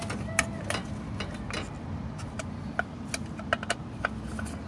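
A screwdriver turning the hold-down screws of a new distributor cap on a Chevy 4.3L V6, making irregular small clicks and ticks of metal on metal and plastic. A low steady hum runs underneath.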